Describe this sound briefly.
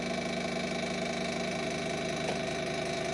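The built-in pump of a Regen-i RG-260 smartphone press running steadily as a motor hum, building up pressure in the machine.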